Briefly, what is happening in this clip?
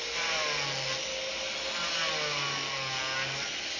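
Handheld electric disc sander running as it sands a carved wooden door panel.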